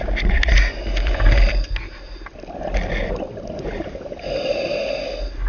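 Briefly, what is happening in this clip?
Underwater sound heard through a diving camera's housing.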